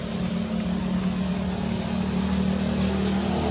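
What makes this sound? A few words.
engine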